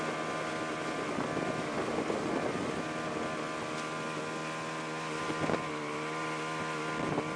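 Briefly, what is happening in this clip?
Motorboat engine running steadily at towing speed, with water rushing past.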